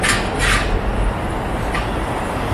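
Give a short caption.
City street ambience: a steady low rumble of traffic and urban noise.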